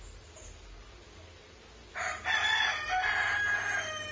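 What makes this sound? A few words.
rooster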